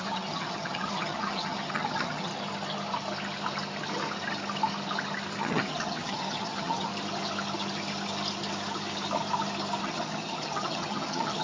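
Aquarium water trickling and bubbling steadily, with many small crackles, over a low steady hum from the tank's equipment.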